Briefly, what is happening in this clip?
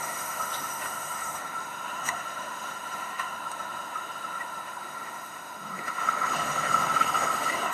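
A scuba diver breathing through a regulator underwater.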